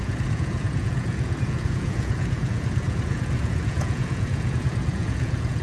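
Motorcycle being ridden: a steady, rough low rumble of engine and rushing wind, with a single brief click about three and a half seconds in.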